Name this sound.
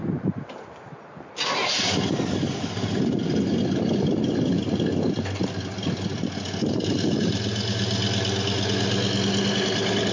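pickup truck engine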